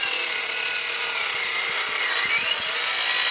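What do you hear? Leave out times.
Corded circular saw cutting through the thin aluminium top of a boat fuel tank.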